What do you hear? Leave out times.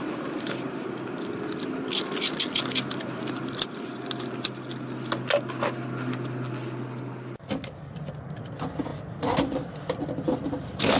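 Scattered clicks, taps and light clatter of plastic and sheet-metal parts as a VCR's tape mechanism is handled and taken apart by hand.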